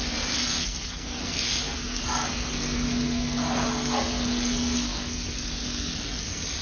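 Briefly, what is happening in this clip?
A small electric water pump runs with a steady hum under the hiss of a water jet spraying.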